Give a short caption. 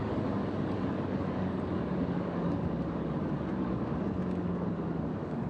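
Car engine and tyre noise heard from inside the cabin while driving, the engine's pitch holding steady for long stretches with a few drops in pitch.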